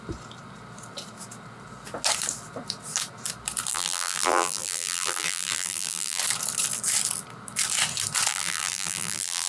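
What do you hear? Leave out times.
Hard plastic gachapon capsule clicking and tapping in the hands as it is turned and twisted open.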